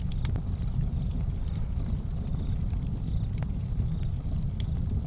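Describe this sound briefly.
Wood fire crackling.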